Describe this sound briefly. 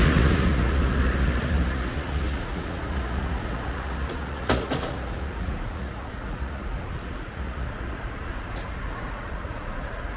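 City traffic.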